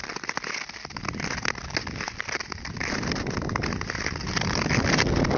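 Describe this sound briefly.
Nordic skate blades gliding and scraping over snow-dusted natural lake ice, a dense crackling patter.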